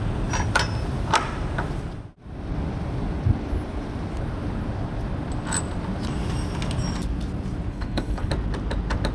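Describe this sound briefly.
Light metallic clicks and clinks of new brake pads and a motorcycle brake caliper being handled and fitted, over a steady low background rumble.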